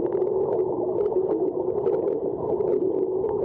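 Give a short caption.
Pool water heard underwater through a submerged camera: a steady, muffled rush with many small clicks and pops from a front-crawl swimmer's kicking and bubbles.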